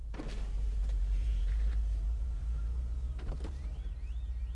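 BMW M850i Convertible under way with the top down: its 4.4-litre twin-turbo V8 running under a heavy, steady low wind and road rumble, with a couple of short knocks.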